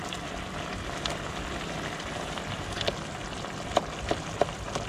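Steady hiss of a pan of fish-stock broth simmering over a gas barbecue burner, with a few light clicks near the end as a wooden spoon stirs the pan.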